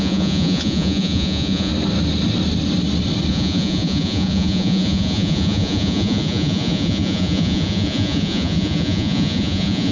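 Harbin Y-12 twin turboprop's engines and propellers running with a steady drone, heard inside the cockpit as the aircraft rolls down the runway after landing.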